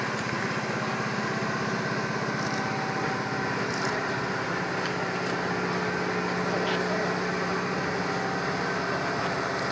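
Crawler crane's diesel engine running steadily while it holds a steel beam aloft on its hoist line; its engine note drops a little about halfway through.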